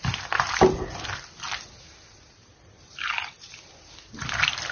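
Chopped pork sausage filling being kneaded by a gloved hand in a bowl, in irregular strokes, with a pause of about a second midway.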